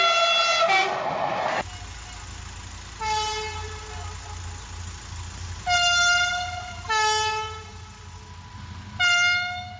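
Train horn sounding about six short blasts, switching between a lower and a higher note, over a steady low rumble from about one and a half seconds in.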